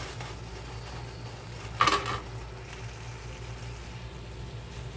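Mutton liver simmering and sizzling softly in its masala on a tawa over a steady low hum. About two seconds in, a single sharp clank as the metal spatula is knocked against or set down on the tawa.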